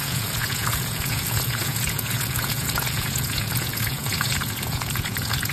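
Hot oil sizzling steadily around chicken gizzard karaage in a frying pan during their second, hotter fry at about 200 °C, a dense patter of small crackles over a constant hiss. A low steady hum runs underneath.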